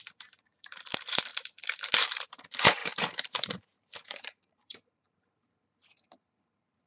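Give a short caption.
Foil wrapper of a trading-card pack being torn open and crinkled by hand.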